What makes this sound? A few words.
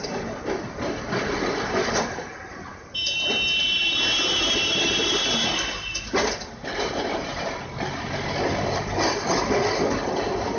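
tram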